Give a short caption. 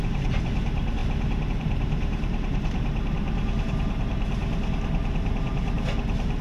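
Isuzu 2DG-LV290N3 city bus's four-cylinder diesel engine idling steadily, heard from inside the cabin, with a few faint clicks.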